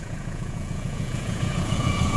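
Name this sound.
train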